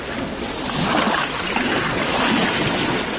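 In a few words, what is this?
lake waves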